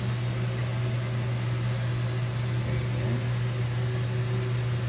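A steady low mechanical hum that holds unchanged throughout, with no clear knocks or clinks above it.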